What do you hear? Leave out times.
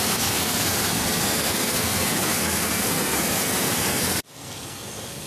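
Small waterfall pouring over rock into a pool.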